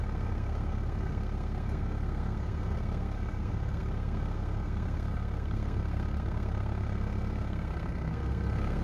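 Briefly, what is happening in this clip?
2011 Peterbilt semi-truck's diesel engine running, heard from inside the cab as the loaded truck pulls away.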